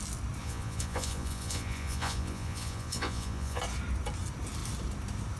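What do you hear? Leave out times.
Small red wieners frying gently in a nonstick frying pan with a faint sizzle, and scattered sharp clicks of wooden chopsticks tapping the pan as the sausages are turned.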